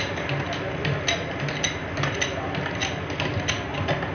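Rapid, irregular metallic clicks and clinks, several a second, each with a short bright ring, around a homemade hydraulic sheet-metal bending press as a thin metal sheet is handled on its bed.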